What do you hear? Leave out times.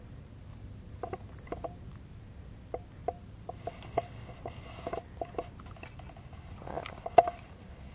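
Scattered light knocks and clicks of a spinning rod and reel being handled in a plastic kayak, over a low steady rumble.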